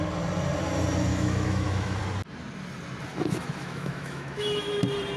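A steady low motor hum that cuts off abruptly about two and a half seconds in, followed by quieter background noise with a few light knocks and a short tone near the end.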